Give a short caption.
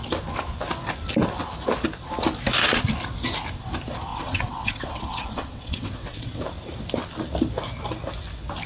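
Close-up eating sounds: chewing and crunching with many small clicks, as a meal is eaten by hand.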